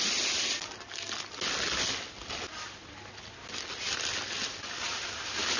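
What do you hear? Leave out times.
Paper and cardboard packaging crinkling and rustling in irregular bursts as boxed and folded clothing is handled and lifted out of a cardboard shipping box.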